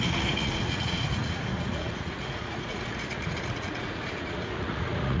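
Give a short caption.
Road traffic.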